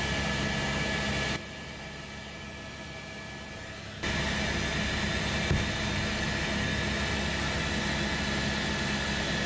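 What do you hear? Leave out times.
Helicopter noise heard from inside the cabin.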